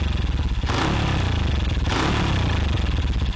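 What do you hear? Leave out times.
A small single-cylinder four-valve motorcycle engine running loud through a short-canister 'móc ù' Monkey exhaust modified for a deep rumble.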